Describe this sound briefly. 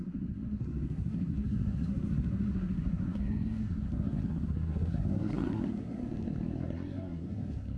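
Harley-Davidson Pan America's 1250 V-twin through a Toce slip-on exhaust, with the muffler baffle box removed, running loud as the bike rides past, revving up and down.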